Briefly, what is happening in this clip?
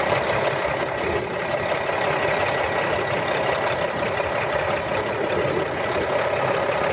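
Cummins ISX 14.9 L inline-six diesel engine of a Peterbilt 386 semi truck idling steadily, heard from the open engine bay, with a steady high whistle over the engine note.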